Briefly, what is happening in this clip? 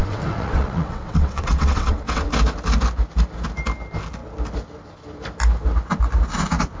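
Irregular scraping, clicking and tapping of a blade working sticky old display adhesive off the edge of an iMac's aluminium housing, with dull handling bumps.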